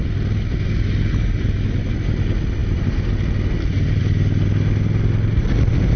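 KTM 790 Duke's parallel-twin engine running steadily while riding, heard over wind and road noise. The engine note rises slightly about five and a half seconds in.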